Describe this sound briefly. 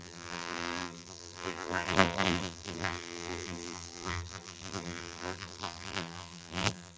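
Scattered sharp knocks and clicks.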